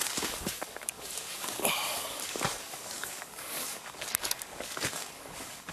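Footsteps walking over the forest floor: an irregular run of crunches and rustles.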